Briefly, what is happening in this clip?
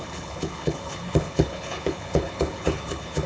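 Hands working a plate of dry-rubbed pork ribs.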